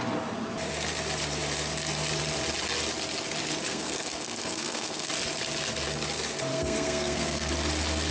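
Vax Mach Air Mk2 upright vacuum cleaner running on carpet: its motor gives a steady whine and hiss that grows louder about a second in, with many small clicks and crackles as grit and debris are sucked up.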